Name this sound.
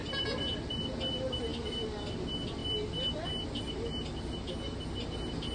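bus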